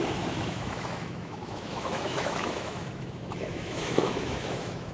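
Water rushing and splashing along a sailing boat's bow as it moves through the sea, swelling and easing in surges, with wind buffeting the microphone.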